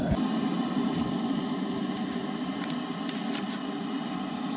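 A knock at the start, then the steady hiss and hum of a propane camp stove burner running under a camp oven as it preheats, slowly getting a little quieter.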